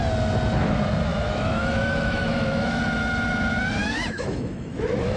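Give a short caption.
Brushless motors of a 5-inch FPV freestyle quadcopter whining, their pitch wandering up and down with the throttle.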